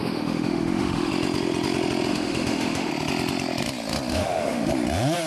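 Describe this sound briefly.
Two-stroke chainsaw revving up and down in repeated bursts.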